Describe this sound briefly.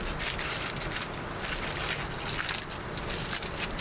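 Aluminium foil being crinkled and folded by hand into a cover, a dense, steady crinkling.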